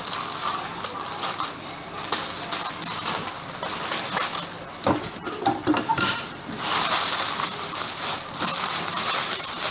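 Plastic and paper packing material crinkling and rustling as a shipping box is unpacked by hand, with scattered small clicks and knocks. The rustling gets denser about six and a half seconds in.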